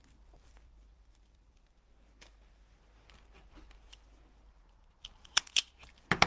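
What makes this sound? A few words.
wire stripper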